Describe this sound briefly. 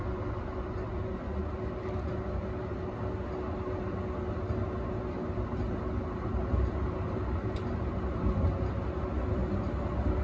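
A2-class tram running along its track, heard from the front of the car: a steady rumble of steel wheels on rails and running gear with a constant low hum, and a few faint ticks.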